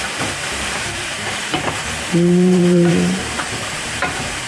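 Diced mushrooms, celery, carrots, onions and garlic sizzling as they sauté in a pan, stirred with a spatula that gives a few light scraping clicks. A little over two seconds in, a steady low hum sounds for about a second.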